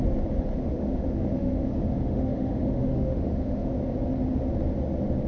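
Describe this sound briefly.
Ford F-150's 5.0 L V8 cruising with a steady low rumble, heard from inside the cab through a single Flowmaster 50 Series HD Delta Flow muffler with the factory resonator kept. The hum of mud-terrain tyres on the road runs under it.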